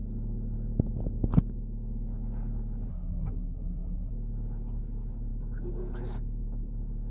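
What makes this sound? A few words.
car engine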